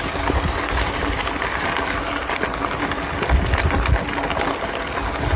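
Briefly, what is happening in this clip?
Bicycle being ridden.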